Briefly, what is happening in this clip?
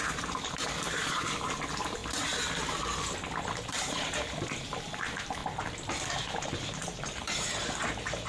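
Thick coconut-milk beef curry simmering in a wok, with irregular bubbling pops and clicks as a metal spatula stirs and scrapes the pan. The coconut milk has reduced to the stage where the oil separates out.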